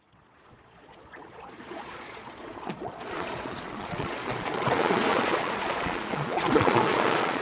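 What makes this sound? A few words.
waves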